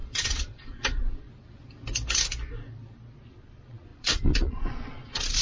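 Hand wrench clicking and scraping on steel bolts of a Yanmar marine diesel engine, in a string of short, sharp metallic clicks with pauses between them. The bolts are stuck fast enough to need penetrating oil.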